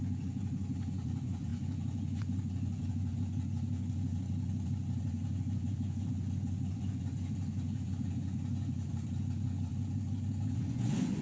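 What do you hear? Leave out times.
Carbureted V8 engine of a V8-swapped Datsun 240z running steadily at idle.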